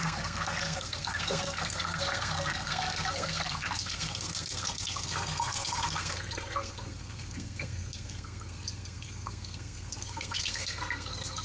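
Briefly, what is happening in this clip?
A few short sharp clicks.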